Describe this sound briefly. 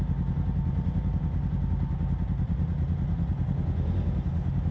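Polaris RZR side-by-side's engine revved in repeated short bursts, pitch rising and falling, with occasional clatter, as it crawls up rock ledges.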